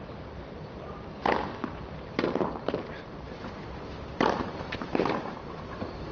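Tennis rackets striking the ball: a serve about a second in, then a rally of shots, each a sharp pop, roughly a second or so apart.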